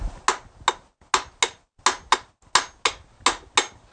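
A soft-faced hammer striking the end of a steel shaft in a David Brown 990 tractor gearbox casing, about ten sharp taps in quick pairs, tapping the shaft back in so it doesn't pop out.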